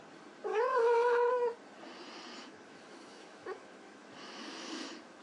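Persian kitten giving a single meow about a second long, rising briefly at the start and then held steady. Softer breathy noises come and go around it.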